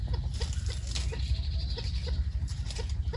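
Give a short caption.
Red junglefowl clucking in a run of short, low, repeated clucks, over a steady low rumble.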